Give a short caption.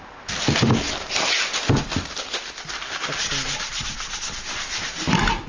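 A knife chops through raw chicken onto a wooden cutting board a few times.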